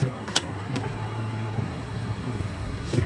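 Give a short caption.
Car cabin of a 2019 Mazda CX-5 under way: power windows closing.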